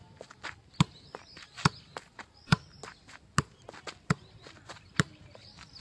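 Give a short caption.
A football kicked up repeatedly off the outside of the left foot.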